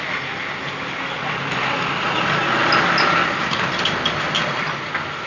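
Steady background rumble of passing road traffic that swells about halfway through and eases off, with a few faint small clicks.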